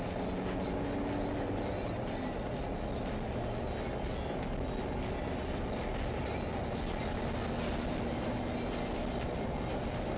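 Loud, steady road and engine noise inside the cabin of a moving car, picked up by a dashcam microphone.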